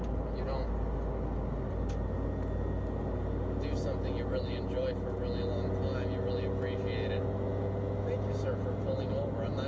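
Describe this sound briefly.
Turbocharged Subaru WRX STI flat-four with a Milltek cat-back exhaust, heard from inside the cabin while cruising: a steady low exhaust drone and road noise, its pitch rising and falling slightly.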